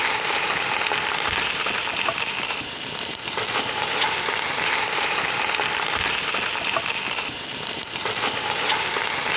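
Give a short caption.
Chicken halves searing in hot oil on chopped onions in a stainless steel pot: a steady sizzle dotted with small crackles and pops.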